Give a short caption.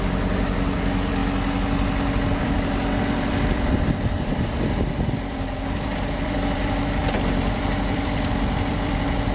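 A Daewoo four-cylinder diesel engine of a 1995 Daewoo DH50 mini excavator running with a steady hum.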